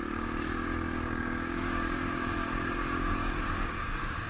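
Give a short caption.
Honda enduro motorcycle's engine running under way.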